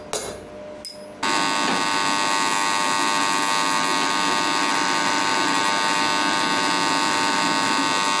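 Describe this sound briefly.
An electric power tool starts suddenly and runs steadily with a high, even motor tone.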